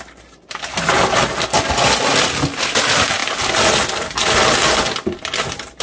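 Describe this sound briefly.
Plastic bags and food packaging rustling and crinkling as they are handled, in stretches broken by short pauses, with a few knocks from packages set down.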